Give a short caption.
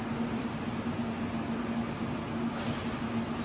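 Steady machinery noise: an even fan-like rush with a constant low hum.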